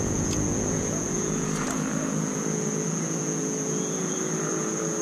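Steady, high-pitched chorus of insects such as crickets, with a faint steady low drone underneath.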